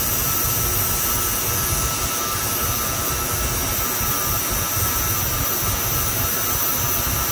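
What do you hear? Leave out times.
Brazing torch flame burning steadily with a low rumble while it heats a copper refrigerant line and brass ball valve joint. A constant high-pitched whine from nearby equipment runs underneath.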